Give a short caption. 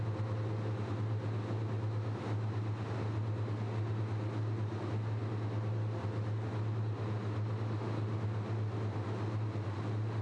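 Cold-lab refrigeration and ventilation machinery running steadily: a strong, constant low hum with an even hiss of moving air over it.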